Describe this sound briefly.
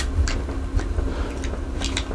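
A metal bus bar clicking and tapping against the threaded terminal studs of LiFePO4 cells as it is fitted over them: a few light, scattered clicks over a faint steady hum. The cells have just been squeezed close enough for the bar to fit.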